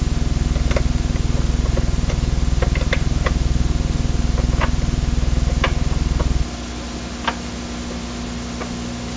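Scattered soft metallic clicks and ticks of a 1/4-inch end wrench turning the nuts on a Tektronix 475 oscilloscope's transistor bracket, over a low hum that drops away about two-thirds of the way through.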